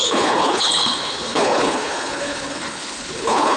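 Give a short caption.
Tennis rally on an indoor hard court.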